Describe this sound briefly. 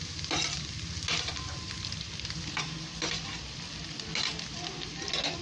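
Onion and bell pepper sizzling in hot oil in a metal kadhai while shredded cabbage is scraped into it with a spatula. A steady frying hiss, with about seven sharp clicks and knocks of the spatula at irregular intervals.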